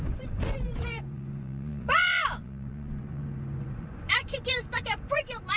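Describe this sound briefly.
Car cabin road rumble while driving, with a woman's short vocal bursts at intervals.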